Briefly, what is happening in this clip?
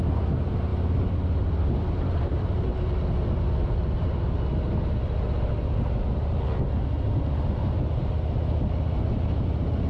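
Harley-Davidson Road King's Milwaukee-Eight 107 V-twin engine running steadily while the motorcycle is ridden at road speed: an even, low rumble with road noise over it.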